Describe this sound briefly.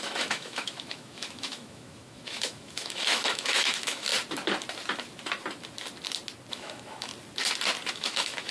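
Paper rustling and crinkling in irregular bursts as a ferret burrows into and shoves around a pile of loose sheets and magazines.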